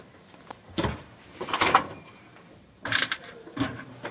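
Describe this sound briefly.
Overhead kitchen cabinet door being handled and shut: a few scattered knocks and clicks.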